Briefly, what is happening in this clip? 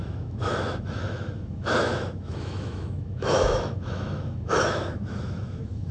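A man panting heavily and out of breath.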